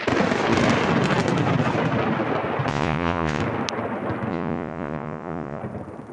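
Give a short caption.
Loud thunder from a lightning strike.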